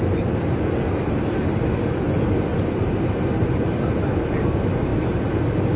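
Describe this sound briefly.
Steady cabin noise of a Wizz Air Airbus jet airliner on approach: the roar of the wing-mounted jet engine and rushing air, heard from a window seat beside the engine.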